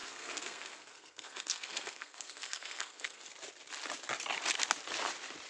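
Dry bamboo leaves and twigs crunching and rustling underfoot and under hand as someone moves through thick leaf litter and crouches in it: a dense run of small crackles.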